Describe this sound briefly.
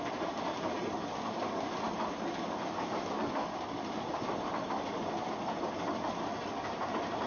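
Narrow-gauge steam locomotive and train running along the line: a steady rumble with wheel clatter over the rail joints.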